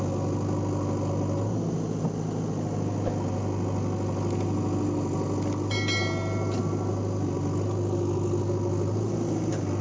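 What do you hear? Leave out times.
Steady idling engine sound of heavy machinery, with a strong low hum.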